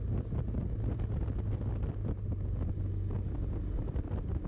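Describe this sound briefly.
Wind rushing over the microphone of a BMW adventure motorcycle riding at steady road speed, with the engine running low underneath.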